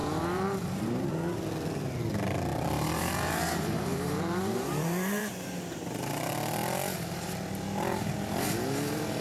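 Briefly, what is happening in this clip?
Motorcycle engine revving up and falling back again and again, in short bursts of throttle between braking for tight turns around cones.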